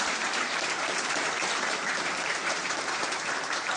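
Audience applauding: many people clapping at once in a dense patter that begins to ease off near the end.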